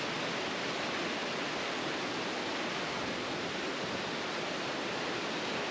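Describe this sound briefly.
Fast-flowing water rushing steadily and loudly, an even wash of noise that covers everything else.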